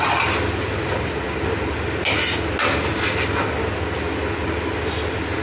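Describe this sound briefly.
Metal spatula stirring in a kadai, scraping and clinking against the pan a few times.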